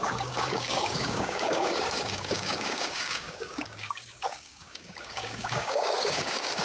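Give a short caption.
River water sloshing and trickling through a wire-mesh basket of freshly caught fish as it is dipped and swished in shallow water to rinse them. The sloshing comes in surges.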